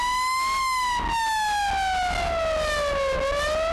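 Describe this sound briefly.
Ambulance's own siren wailing loudly.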